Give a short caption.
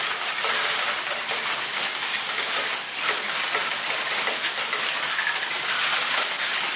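Many small plastic balls clattering continuously through a large Lego Great Ball Contraption, dropping into Lego bins and rolling along plastic tracks, a dense, steady patter of tiny clicks.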